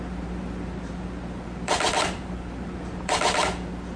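Sony A77 II's shutter firing two short, rapid continuous-high bursts, each about half a second of quick clicks, about a second and a half apart.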